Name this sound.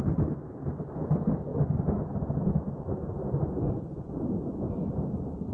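thunder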